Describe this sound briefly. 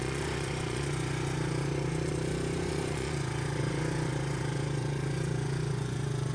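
Yamaha Moto 4 quad's single-cylinder four-stroke engine running under way.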